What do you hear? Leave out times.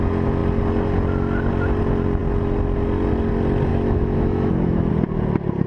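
Briggs & Stratton LO206 four-stroke kart engine heard onboard at racing speed, its pitch rising as it accelerates and falling as the driver lifts for corners.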